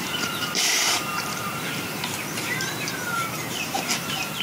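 Husky nosing in a water dish for floating food bits: one short, loud burst of noise about half a second in, against near silence with a few faint high chirps.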